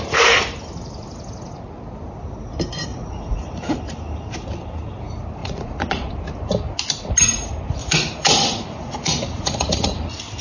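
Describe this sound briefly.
Hand-tool work on a motorcycle rear sprocket: socket tools clicking as the sprocket nuts are loosened, and metal clinks and clanks as the steel sprocket and its nuts are lifted off and set back on the wheel hub.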